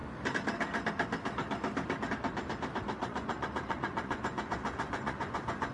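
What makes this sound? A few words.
jackhammer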